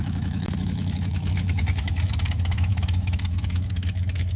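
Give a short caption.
A vehicle engine running steadily with a loud, even low note and rapid firing pulses, holding at about the same speed.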